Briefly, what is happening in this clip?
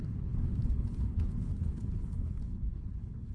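Road and engine noise inside a moving car's cabin, a steady low rumble.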